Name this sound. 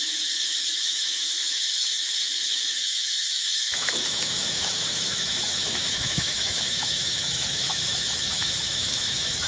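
insects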